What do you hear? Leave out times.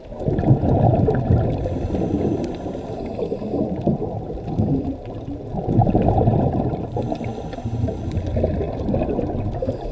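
Muffled underwater sound of a scuba diver breathing through a regulator.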